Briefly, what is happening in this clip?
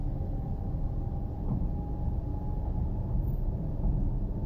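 Interior of an MTR East Rail Line R-train electric multiple unit running at speed: a steady low rumble of wheels on track and carriage noise.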